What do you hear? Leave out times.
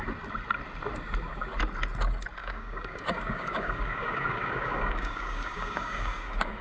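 Underwater sound of a scuba dive.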